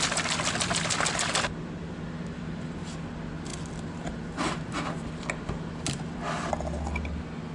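Metal can of Varathane wood stain shaken hard, a fast dense rattle for about the first two seconds. Then a few separate clicks and metal scrapes as a can key pries the lid off, with a steady low hum underneath.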